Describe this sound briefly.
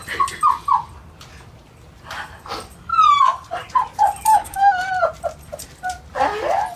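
A dog whining: a long high whine that falls in pitch.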